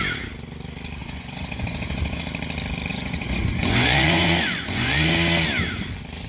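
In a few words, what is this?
pole saw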